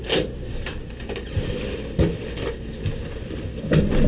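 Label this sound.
door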